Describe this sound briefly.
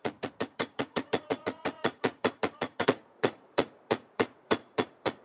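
A small sledgehammer striking an old handsaw's steel blade laid flat on a wooden workbench, hammering out its bends to flatten the plate. It starts with a few spaced blows.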